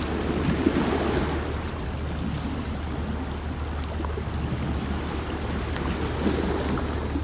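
Gentle sea waves lapping and washing over rocks and pebbles at the shoreline, a steady soft wash.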